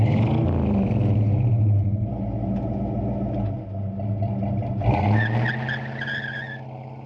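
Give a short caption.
1965 Ford Fairlane's 289 V8 revved and driven hard, the engine note rising and falling several times as it accelerates away.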